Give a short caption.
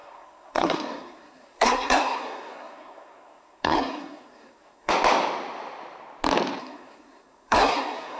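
Soaring Eagle "Aces and Eights" firework cake firing a volley of shots.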